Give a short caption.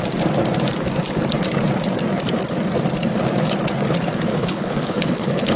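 Wood fire burning in a fireplace: a steady low noise of the flames with frequent sharp crackles and pops scattered irregularly throughout.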